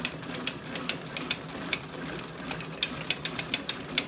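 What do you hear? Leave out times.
Composite bat being rolled back and forth between the rollers of a hand-worked bat-rolling machine to break it in: a steady mechanical whir with many small clicks and crackles.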